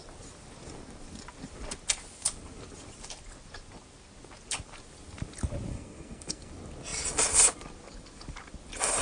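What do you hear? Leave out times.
Close-up eating sounds of udon noodles: wet chewing with small mouth clicks throughout. Three noisy slurps stand out.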